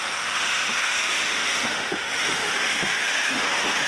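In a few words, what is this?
steam locomotive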